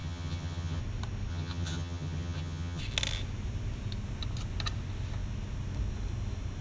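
Small clicks and ticks of a T-handle Torx driver turning screws out of a plastic motor handle and casing, with one louder, brighter clatter near three seconds in, over a steady low hum.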